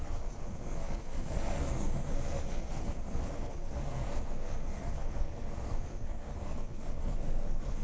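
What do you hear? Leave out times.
Volvo B11R sleeper coach cruising at highway speed, heard from the front cabin: a loud, dense rumble of road and engine noise with a faint steady whine that drifts slowly in pitch.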